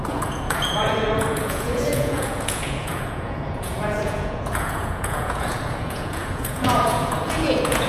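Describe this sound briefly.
Table tennis balls clicking off paddles and tables in quick, irregular strokes from rallies at several tables at once, with people talking in the background.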